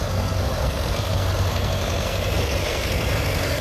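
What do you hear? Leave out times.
Antique tractor engines running steadily.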